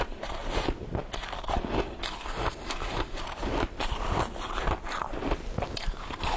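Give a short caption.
Shaved ice being chewed close to the microphone.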